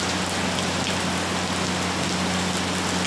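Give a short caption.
Steady rain falling, with many separate drops ticking and splashing throughout, over a steady low hum.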